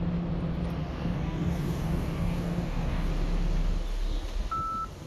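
Bus engine idling with a steady low hum in the bus terminus. About five seconds in, an Octopus fare-card reader gives a single short beep as a card is tapped to pay the fare.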